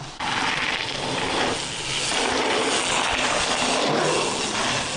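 Mountain bike tyres rolling over the loose gravel and packed dirt of a berm turn, a rushing noise that starts suddenly just under half a second in and is loudest in the middle as the bike carves past.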